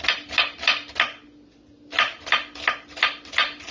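Kitchen knife chopping a white onion finely on a wooden cutting board: a steady run of knife strikes about three a second, stopping for under a second about a third of the way in, then starting again.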